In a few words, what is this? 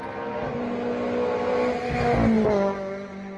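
rally car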